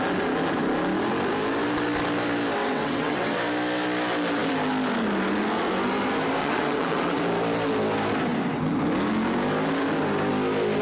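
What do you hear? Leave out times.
A car doing a burnout.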